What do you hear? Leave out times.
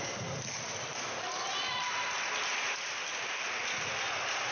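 Badminton rally: rackets striking the shuttlecock with sharp hits, feet thudding and shoes squeaking on the court floor, with a reverberant hall din of voices.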